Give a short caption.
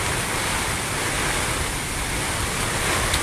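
Heavy downpour with strong wind in a storm: a steady rushing noise of rain and wind.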